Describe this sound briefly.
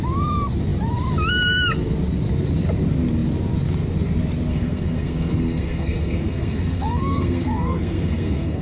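Baby monkey giving short, arched coo-like calls, a few at a time.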